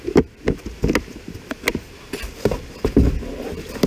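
A plastic fly box and gear being handled close to the microphone: a string of irregular sharp clicks, knocks and clatters with rustling between them, as the box is shut and stowed.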